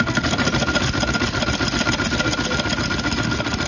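Domestic straight-stitch sewing machine running at speed, a rapid, even clatter of stitching with a steady high whine, as a sleeve seam is sewn onto a kameez.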